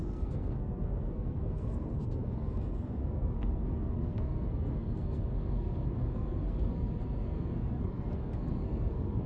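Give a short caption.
Wind buffeting the microphone in a steady low rumble, with a few light clicks and taps from handling the fishing rod and reel.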